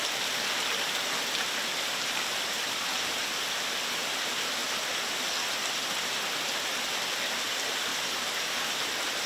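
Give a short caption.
Water jets from inflow pipes splashing steadily into fish-rearing tanks, a continuous rushing hiss.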